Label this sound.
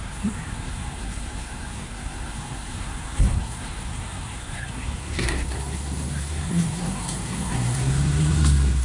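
boat engine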